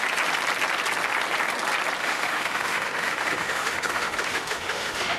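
Studio audience applauding, a dense steady clapping that dies away near the end.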